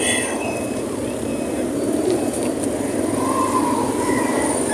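Steady outdoor background noise around a flock of feral pigeons feeding on the ground, with faint cooing and a few brief high voices near the start and near the end.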